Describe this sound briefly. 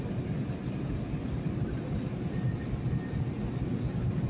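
Steady drive noise of a vehicle cruising on a wet highway, heard from inside the cab: an even low rumble of engine and tyres with a faint steady hum.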